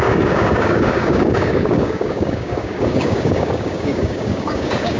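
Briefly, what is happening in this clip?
Low rumble and wind buffeting the microphone from inside a car that is moving.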